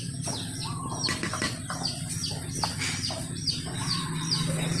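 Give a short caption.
Birds chirping: rapid, repeated high chirps throughout, with other bird calls now and then, over a steady high whine and a low hum.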